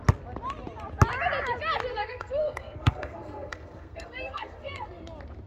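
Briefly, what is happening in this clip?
A basketball bouncing on an outdoor court.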